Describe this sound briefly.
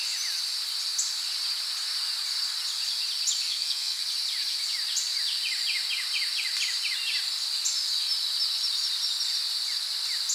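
Outdoor nature ambience: a steady high-pitched insect drone, with runs of quick bird chirps and trills coming and going over it.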